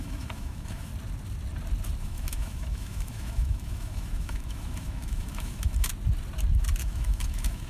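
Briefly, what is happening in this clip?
Wind buffeting the microphone as a low, uneven rumble, with a handful of sharp clicks or knocks.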